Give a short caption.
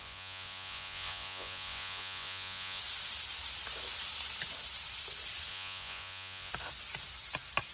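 Chicken pieces sizzling as they fry in hot oil in an earthenware pan, stirred with a wooden spatula.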